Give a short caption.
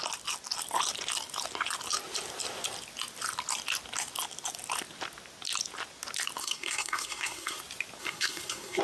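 Close-miked crunching and chewing of crispy deep-fried snacks: many sharp, crackly crunches as the fried coating is bitten and chewed.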